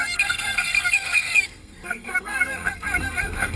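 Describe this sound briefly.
Snow goose calls.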